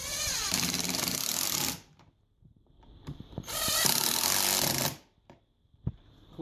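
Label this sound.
impact driver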